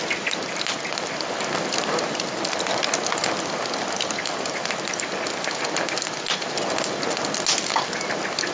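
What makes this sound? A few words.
wood fire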